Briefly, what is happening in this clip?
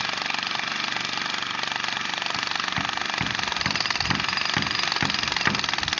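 Hand-held demolition hammer chiselling concrete out of a column around its steel reinforcement bars.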